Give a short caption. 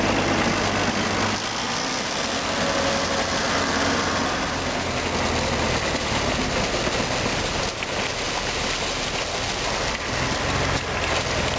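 Farm tractor's diesel engine running steadily while it drives a front-mounted snow blower, with the rushing noise of snow being thrown out of the chute over the engine note.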